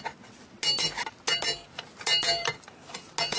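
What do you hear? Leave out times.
Hand rasping and scraping on a pressed-steel toy truck part.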